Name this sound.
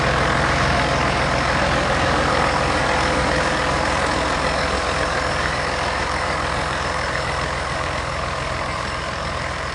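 tractor engine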